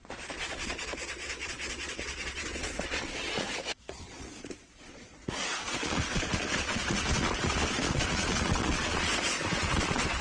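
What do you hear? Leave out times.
Wool buffing glove rubbed briskly back and forth over leather boots, a continuous soft rubbing, buffing a freshly set waxy shoe cream up to a shine.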